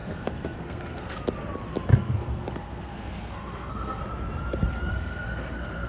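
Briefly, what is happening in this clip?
Emergency vehicle siren sounding a slow wail.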